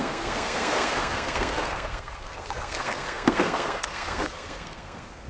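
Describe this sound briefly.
Strong wind buffeting the microphone, with waves slapping and splashing around a canoe being paddled through rough, 4-foot swells.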